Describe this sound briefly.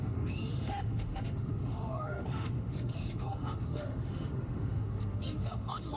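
A woman talking inside a moving Suzuki car, over a steady low drone of road and engine noise in the cabin.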